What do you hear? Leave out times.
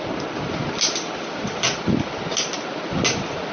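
Nerf blaster with an orange rotating cylinder being worked by hand.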